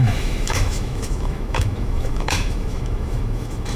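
Glossy chromium trading cards being flipped one behind another in gloved hands, giving a few sharp card clicks and snaps at irregular intervals.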